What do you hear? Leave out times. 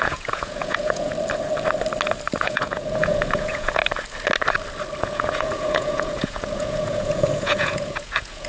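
Water splashing and sloshing against an action camera's waterproof housing as a snorkeler films at the surface.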